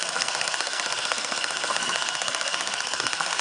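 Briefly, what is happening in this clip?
Airsoft M60 support guns firing sustained full-auto, a fast, even mechanical rattle that runs on without a break.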